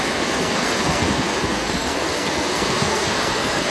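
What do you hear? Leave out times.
North Sea surf rushing steadily onto the beach, mixed with strong wind buffeting the microphone in gusts.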